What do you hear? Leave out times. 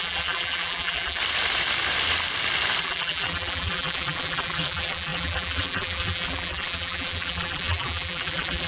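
Two whole scored catfish deep-frying in hot oil in a wok.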